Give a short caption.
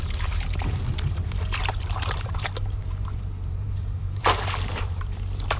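Hands sloshing and splashing in shallow muddy water, with irregular crackles and snaps of water hyacinth stems and roots being pulled apart, over a steady low rumble.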